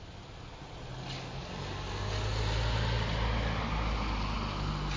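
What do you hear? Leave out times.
A passing vehicle over steady rain ambience.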